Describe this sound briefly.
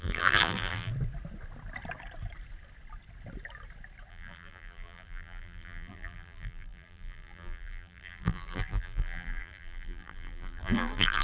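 Water heard underwater: a muffled, steady low sloshing rumble with scattered knocks.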